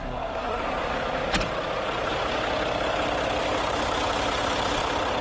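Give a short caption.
A 2015 Mack CHU613 truck's diesel engine idling steadily.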